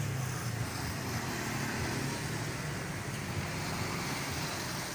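Steady road traffic noise: vehicles running past on a road, with a low engine hum under an even wash of tyre and road noise.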